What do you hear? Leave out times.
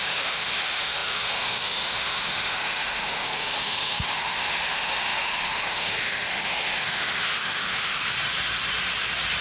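Pressure-washer wand blasting a jet of water onto a tile floor, a steady loud hiss of spray striking and splashing off the tiles.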